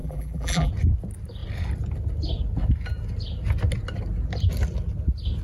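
Stihl MS210 clutch being spun by hand onto its left-hand-threaded shaft: light scattered clicks and rubbing of metal and glove, with a couple of sharper clicks about a second in.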